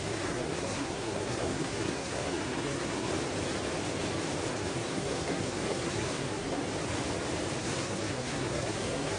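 Small waterfall pouring over boulders into a rocky plunge pool: a steady, unbroken rush of falling water.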